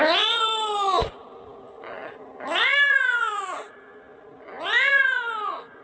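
Kitten meowing for its mother: three long calls, each rising then falling in pitch, with short pauses between.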